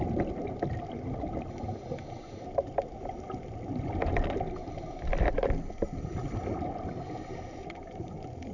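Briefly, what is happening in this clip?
Muffled underwater sound on a reef, heard through a camera's waterproof housing: a low, rising and falling rush of water.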